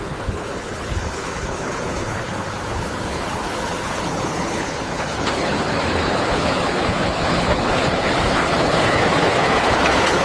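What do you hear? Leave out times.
Heavy military trucks towing loaded flatbed trailers drive past close by: steady diesel engine and tyre rumble that swells as each rig goes by.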